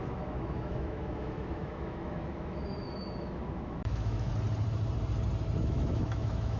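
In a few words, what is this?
ship engine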